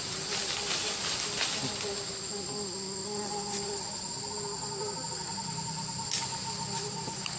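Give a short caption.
A steady, high-pitched insect chorus drones throughout.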